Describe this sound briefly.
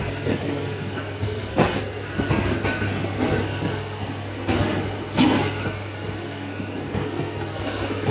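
Electric local train (EMU) running, heard from inside a coach: a steady low hum with irregular clacks and clunks from the wheels on the rails.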